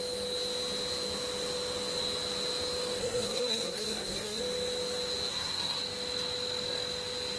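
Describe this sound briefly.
PVC soft-film blowing machine running steadily, with a rush of cooling air and two steady whining tones, one mid-pitched and one high, as the film tube is blown up from the die.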